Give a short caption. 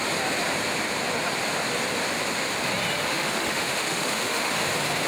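Ocean surf.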